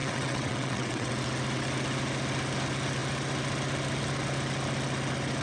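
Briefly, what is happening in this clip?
A 1000 hp single-row aircraft radial engine being started: a falling whine as the hand-cranked starter winds down.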